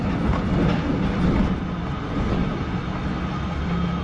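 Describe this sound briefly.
Steady engine and tyre noise heard from inside a moving vehicle's cabin as it drives through a narrow rock tunnel and out onto the road, with a low hum underneath.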